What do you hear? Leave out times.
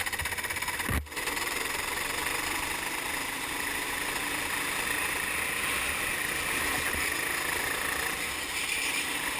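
Four-stroke kart engine running on the track, heard from on board, its note shifting through the lap.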